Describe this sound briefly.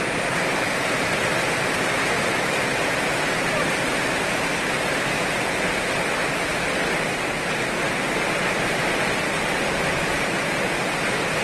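Heavy rain pouring down in a steady, loud rush, with water streaming off the edge of the roof.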